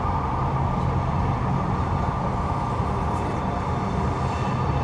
Gdyńskich Kosynierów, Danzig, Polen - Ulica Gdyńskich Kosynierów, Gdańsk - different sirens
Ulica Gdyńskich Kosynierów, Gdańsk - different sirens. [I used Olympus LS-11 for recording]